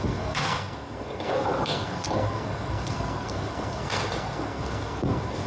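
Silicone spatula scraping and knocking against a stainless-steel mixing bowl while folding thick cake batter: about five short, sharp scrapes and clacks, the loudest a little under half a second in.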